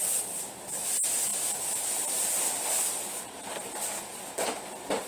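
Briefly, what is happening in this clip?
Scattered knocks and thuds of items being handled and lifted out of a car's open cargo area, about five sharp ones, over a steady high hiss.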